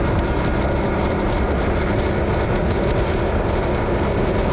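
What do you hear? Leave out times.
Yamaha Ténéré 700's parallel-twin engine running at a steady highway cruise, mixed with wind and road noise on the bike-mounted camera's microphone.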